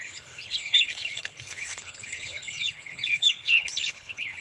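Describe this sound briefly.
Many small birds chirping, with short rapid calls overlapping throughout.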